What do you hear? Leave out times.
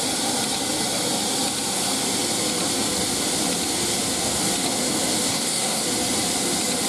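A steady hiss of steam from the standing LNER B1 steam locomotive no. 61306 Mayflower, with indistinct voices in the background.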